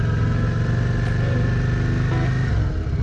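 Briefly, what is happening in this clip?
Yamaha Virago V-twin motorcycle engine running under the rider. Its pitch climbs steadily as the bike accelerates.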